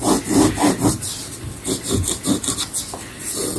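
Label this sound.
paintbrush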